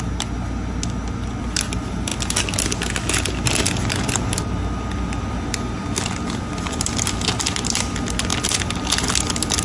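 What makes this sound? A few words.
plastic wrapper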